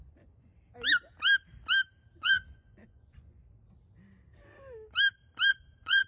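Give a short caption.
Red-billed toucan calling.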